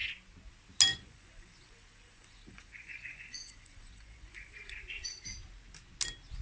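Small garden birds chirping in short repeated calls and trills, with a few sharp clicks of sea snail shells being handled and dropped into a bowl. A brief muffled thump sounds right at the start.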